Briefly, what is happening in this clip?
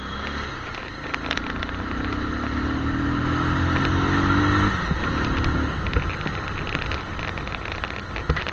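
Motorcycle engine pulling up a slope.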